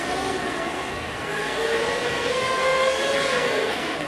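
Drive motors of a four-wheeled Pioneer 3-AT robot whining as it drives across the floor, the pitch wavering up and down as its speed changes.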